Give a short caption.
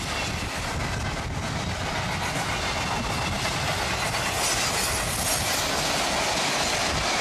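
CSX freight train rolling past, a steady rumble of cars on the rails with the clickety-clack of wheels over rail joints. Strong wind buffets the microphone.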